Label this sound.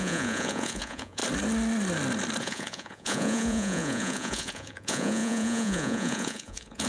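blender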